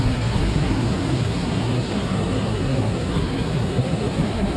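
Steady rush of falling water from the Girlevik waterfall and the white-water stream below it.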